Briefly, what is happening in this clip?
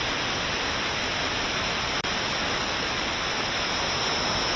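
Steady rushing hiss of air flowing over the Kairos II sounding rocket's airframe as it coasts upward after motor burnout, slowing from about Mach 1, heard through the onboard camera.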